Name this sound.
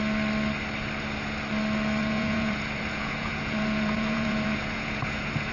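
stream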